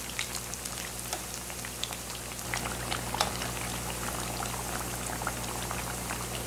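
Rolled saheena slices, dasheen bush leaf rolls in batter, deep-frying in a pan of hot oil: a steady sizzle with many small pops and crackles.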